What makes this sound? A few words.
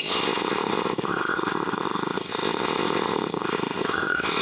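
cat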